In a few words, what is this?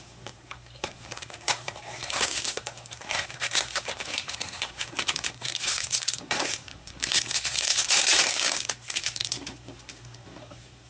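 card pack wrapper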